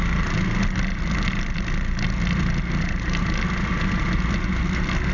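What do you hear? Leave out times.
BMW R1200GS motorcycle's flat-twin boxer engine running while riding, a steady drone whose pitch shifts a little as the speed changes.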